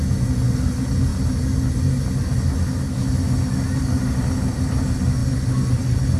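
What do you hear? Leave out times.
Pot of fish cake soup boiling on a gas burner, giving a steady low rumble, with a couple of faint utensil clinks against the pot.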